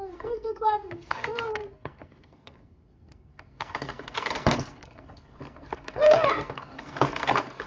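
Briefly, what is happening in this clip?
A young child's voice making drawn-out, falling vocal sounds rather than words, mixed with clicking and rattling of plastic toy parts as the playset's Ferris wheel is turned.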